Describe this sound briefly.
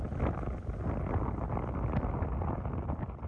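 Loud, gusty wind buffeting the microphone over the rush of rough, choppy seawater.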